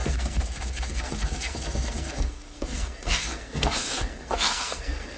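Damp magic eraser (melamine foam) scrubbing a Roomba's metal charging contacts: fast, faint back-and-forth rubbing for about three seconds, then a brief pause and a few slower strokes. This is the contacts being cleaned as a first fix for a Roomba that won't charge.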